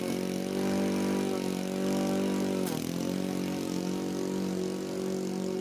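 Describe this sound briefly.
Honda walk-behind rotary lawn mower's petrol engine running steadily while cutting long, overgrown grass, dipping briefly in pitch a few times and recovering.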